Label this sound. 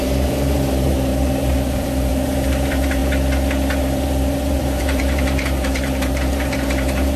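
compact loader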